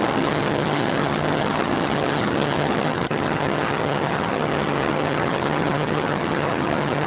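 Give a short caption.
Water cascading over boulders in a small rocky waterfall: a steady, unbroken rush of white water.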